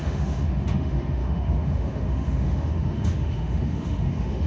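Steady low rumble inside a Siemens Avanto tram-train rolling on the rails, with a couple of faint clicks.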